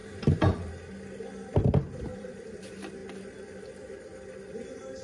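A few hard knocks and clatters of a container and utensils being set down on a countertop, the loudest a quick cluster about one and a half seconds in, over a steady low hum.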